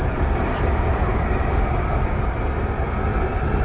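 Bergen Light Rail tram running, heard from inside the passenger car: a steady rumble of wheels on rail, strongest in the deep low end.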